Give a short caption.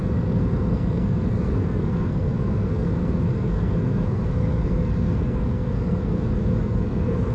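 Steady cabin noise inside an Airbus A220 in flight: airflow rush and the hum of its Pratt & Whitney PW1500G geared turbofans, heard through the fuselage, with a faint steady tone.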